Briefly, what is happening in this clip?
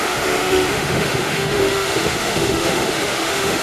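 A steady rush of breaking sea surf and wind on the microphone, with faint ukulele notes showing through now and then.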